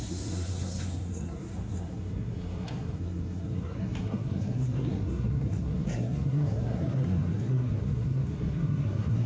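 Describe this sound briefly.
Interior of a single-decker bus on the move.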